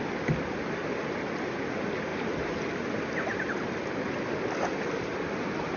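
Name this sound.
river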